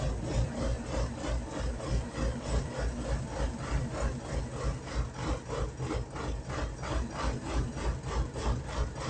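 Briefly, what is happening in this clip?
MTZ (Belarus) tractor's turbo diesel engine during a cold start at −15 °C on starting fluid, without preheating or glow plugs.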